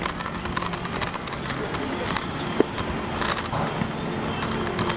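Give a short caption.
IF Move folding bicycle rolling along a paved cycling track: steady tyre and wind noise with a constant light rattling and clicking from the bike over the surface.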